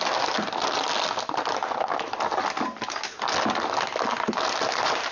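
Clear plastic packaging bag crinkling and rustling as it is opened by hand and the brass catcher's wire frame and mesh bag are worked out of it, with a short lull about midway.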